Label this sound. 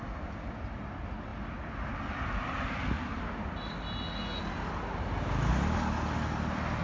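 traffic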